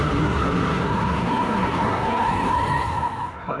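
Passing Mercedes-Benz coach at speed: a steady rush of tyre and engine noise with a high whine in it. It cuts off sharply about three and a half seconds in.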